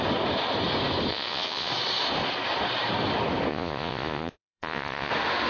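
Steady rumble and hiss of a regional passenger train's coaches rolling past on the tracks, with the low rumble pulsing as the cars go by. The sound drops out for a split second about three-quarters through, then goes on as an even rumble of distant rail and city traffic.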